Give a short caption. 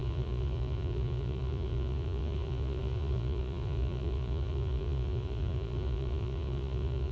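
Steady in-flight cockpit noise of a Learjet 60XR on short final approach: an even rumble of airflow and engine hum with a constant low drone, unchanged throughout.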